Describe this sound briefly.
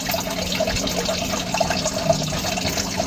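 Water running and bubbling steadily in a small aquarium, with a steady low hum underneath.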